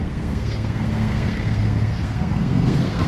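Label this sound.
vehicle engine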